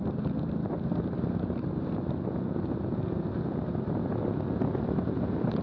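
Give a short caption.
Wind blasting a low bumper-mounted camera's microphone on a car at track speed, with tyre and road noise and a faint engine note underneath.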